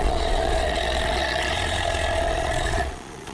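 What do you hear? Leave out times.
Heavy truck diesel engine running loud and steady at low road speed on a hill.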